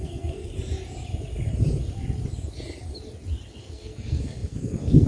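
Outdoor rural ambience: faint, scattered bird chirps over an irregular low rumble that grows louder near the end.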